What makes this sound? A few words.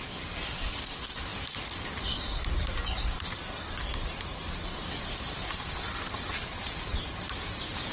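plant rustling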